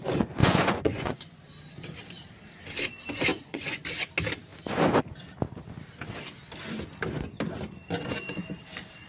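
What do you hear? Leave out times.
Adhesive being brushed and rubbed onto a deep freezer's foam inner wall and copper cooling pipes.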